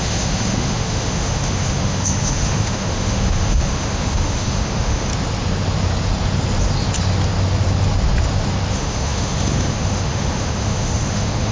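Eastern chipmunk foraging in dry leaf litter: faint scattered crackles and rustles of dead leaves, with a few sharper clicks, over a low steady rumble.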